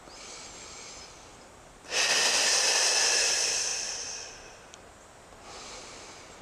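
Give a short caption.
A woman's breathing in three cycles: a quiet inhale.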